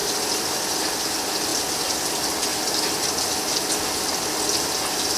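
Steady heavy rain falling during a severe thunderstorm, a constant rushing hiss with a faint steady hum beneath it.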